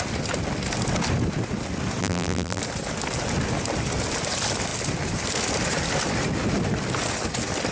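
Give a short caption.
Mountain bike riding on a dirt trail: a steady rush of wind on the microphone mixed with tyre rumble over dirt and stones.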